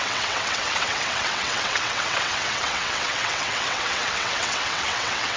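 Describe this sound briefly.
Steady rain falling on the leaves of a tree, an even hiss at a constant level with faint scattered drop ticks.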